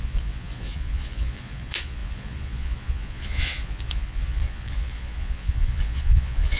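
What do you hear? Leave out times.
Campfire crackling.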